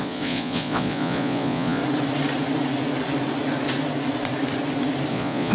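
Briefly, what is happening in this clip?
Disturbed wild honeybees buzzing steadily around their opened nest, with plastic bag crinkling during the first part and a few sharp clicks.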